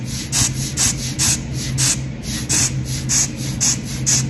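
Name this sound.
air blower bulb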